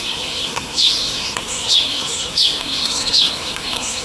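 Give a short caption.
Songbirds singing.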